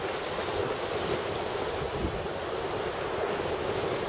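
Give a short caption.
Sea surf washing over shore rocks, a steady rush, with wind buffeting the microphone in a rough low rumble.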